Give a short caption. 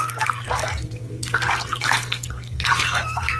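Bath water in a tub splashing and sloshing in irregular bursts as a gloved hand washes a wet Chinchilla Himalayan kitten.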